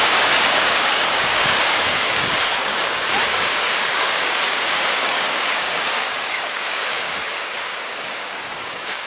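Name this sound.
ocean surf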